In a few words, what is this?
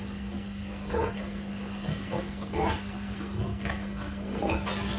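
piglet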